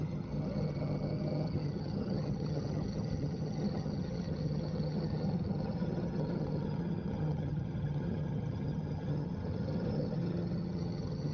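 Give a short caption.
Indian Scout motorcycle's V-twin engine running steadily while cruising, with small shifts in pitch as the throttle changes.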